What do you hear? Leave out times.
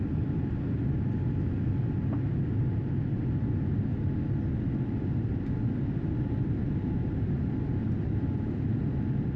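Steady cabin noise of a Boeing 787-8 in its climb after takeoff: engine and airflow rumble heard from inside the cabin.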